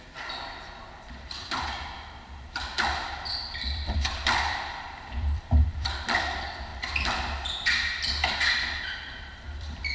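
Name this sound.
squash rally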